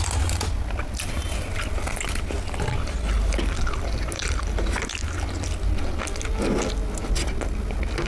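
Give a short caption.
Crisp tandoori roti bitten and chewed close to the microphone: many sharp crunches and crackles, some louder than others.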